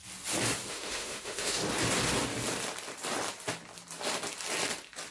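Clear plastic wrapping around packs of yarn crinkling and rustling on and off as the packs are handled.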